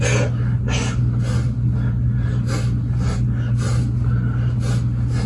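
Short, sharp breaths forced out through the nose and mouth in time with the punches of a shadowboxing combination, about two a second, faint, over a steady low hum.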